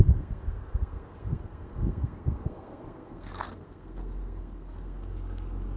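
Handling noise on a handheld camera's microphone as it is moved: irregular low thumps and crunches over the first three seconds, loudest just at the start. A steady low rumble sets in about four seconds in and slowly grows.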